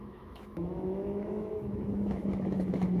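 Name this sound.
vehicle engine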